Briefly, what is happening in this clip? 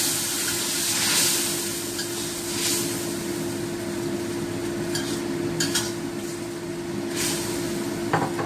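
Curry paste sizzling in a hot wok as water is poured in from a mug.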